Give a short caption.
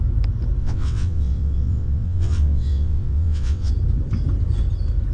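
The Little Yellow Train's electric railcar running, heard from inside the carriage: a steady low rumble with irregular sharp clicks and knocks over it.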